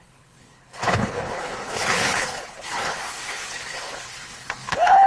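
A sudden loud splash and rush of water about half a second in, as a person lands in a water-filled inflatable paddling pool. Then loud whooping and shouting near the end.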